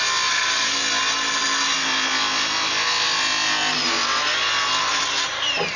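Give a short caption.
Circular saw cutting across the bottom of a wooden door jamb upright, a steady high motor whine under the rough noise of the blade in the wood.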